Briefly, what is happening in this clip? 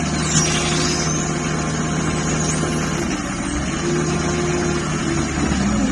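Claas Scorpion telehandler's diesel engine running steadily, its pitch shifting up and down now and then.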